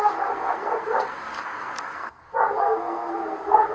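A dog whining faintly over a steady hum, with a short gap a little past halfway.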